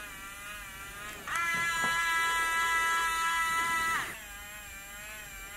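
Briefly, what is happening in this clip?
A Geeetech 3D pen's small filament-feed motor whining faintly as it extrudes plastic, a high buzz that wavers slightly in pitch.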